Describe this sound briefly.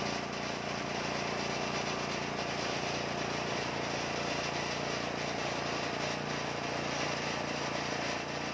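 Small engine of a homemade band sawmill running steadily under load while the band blade cuts through a red box hardwood log.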